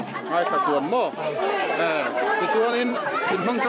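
Speech only: a woman talking into a handheld microphone, with people chattering around her.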